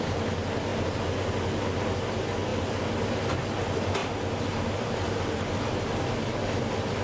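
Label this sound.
machine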